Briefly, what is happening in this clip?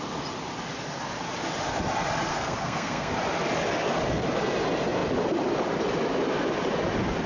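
Reading & Northern 425, a 4-6-2 Pacific steam locomotive, blowing its steel Reading six-chime whistle in a long chord as it approaches.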